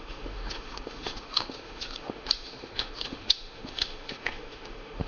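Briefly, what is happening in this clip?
Close-miked chewing of chewy snail meat.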